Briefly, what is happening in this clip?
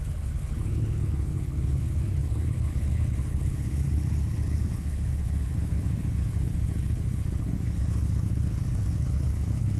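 Harley-Davidson touring motorcycle's V-twin engine running under way at road speed, a steady low rumble.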